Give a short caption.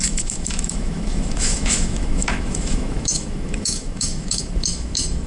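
Sharp, crisp clicks and crackles of tableware and crisp fried wontons being handled on a plate.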